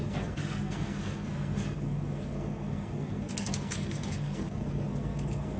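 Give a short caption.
A steady low hum.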